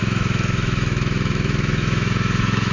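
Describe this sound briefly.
MTZ-09N walk-behind tractor engine running steadily while pulling a loaded trailer, its note stepping up and down several times as the throttle and load change.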